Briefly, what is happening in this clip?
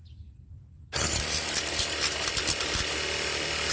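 Cordless battery-powered pressure washer gun running in bursts as the trigger is pulled and released. The motor and pump hum while a strong jet of water hisses against a scooter's rear wheel and muffler.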